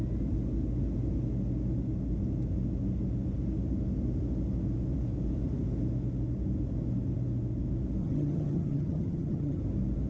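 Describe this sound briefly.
Steady cabin drone of a Boeing 737 in flight, the jet engines and rushing airflow heard inside the cabin through the fuselage, with a constant low hum.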